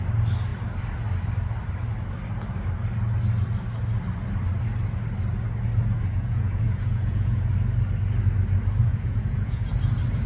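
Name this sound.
rumble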